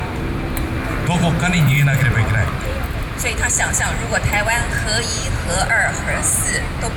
Liberty Square, Taipei - Speech - anti-nuclear
Former Prime Minister of Japan （Mr. Naoto Kan かん なおと）, Speech on anti-nuclear stance and the Japanese experience of the Fukushima Daiichi nuclear disaster, Sony PCM D50 + Soundman OKM II
Zhongzheng District, Taipei City, Taiwan, 13 September 2013